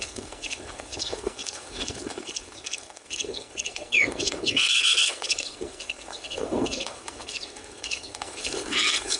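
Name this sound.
bird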